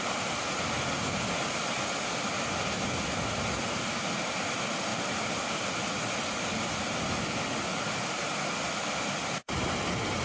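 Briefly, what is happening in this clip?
Steady rush of two waterfalls pouring into a rocky creek.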